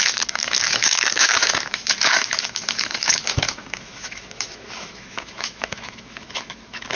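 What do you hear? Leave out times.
Trading-card pack wrappers being torn open and crumpled by hand.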